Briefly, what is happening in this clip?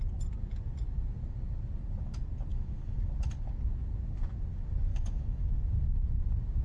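Irregular light metallic clicks and taps of tools being handled on an engine, over a steady low rumble.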